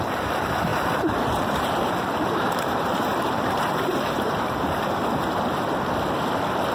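Steady rush of wind and choppy sea water around the bathing pier, with a short splash of a swimmer entering the water right at the start.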